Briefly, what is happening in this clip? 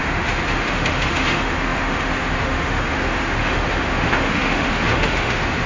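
Komatsu PC130 hydraulic excavator running, its diesel engine working under load as it moves its tracks and boom at the trailer's edge.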